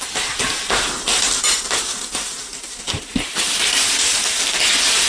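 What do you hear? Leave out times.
Chicken feet frying in hot oil: a steady sizzle full of crackles and pops, growing louder in stages.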